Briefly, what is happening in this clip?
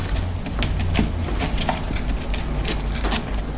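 Gray squirrel gnawing and tearing at a cardboard box: irregular scratchy clicks and rips.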